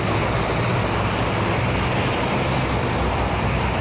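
Steady low rumble of outdoor urban background noise, even throughout with no distinct events.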